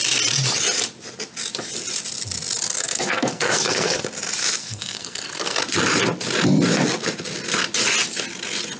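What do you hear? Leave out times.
Scissors cutting paper in irregular bursts of snips, with paper handled and rustling between cuts.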